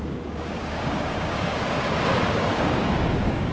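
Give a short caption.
Ocean surf washing onto a beach.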